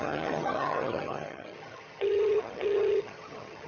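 Crowd chatter, then a telephone ringback tone: two short, low steady tones in quick succession a little past halfway, the double-ring cadence of a call ringing at the other end of the line.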